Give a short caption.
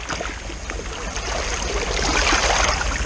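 Small sea waves lapping and splashing against shoreline rocks, faint and fading in from silence, growing slowly louder.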